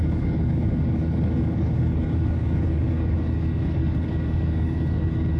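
Cabin noise of a Boeing 737-800 climbing out after takeoff: the steady rumble of its CFM56-7B turbofan engines and the airflow, with a faint steady high tone.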